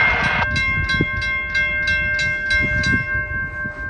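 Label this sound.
crossing bell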